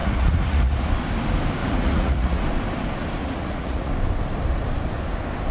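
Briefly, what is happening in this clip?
Typhoon wind and heavy surf: a steady roar of wind and breaking waves, with gusts buffeting the microphone in a low rumble.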